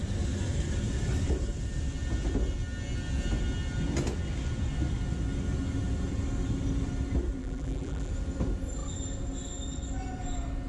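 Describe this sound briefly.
Eizan Railway 800-series electric train running past and pulling away.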